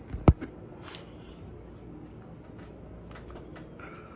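Handling noise from the recording phone being gripped and set in place. A sharp thump comes about half a second in, then scattered light taps and clicks.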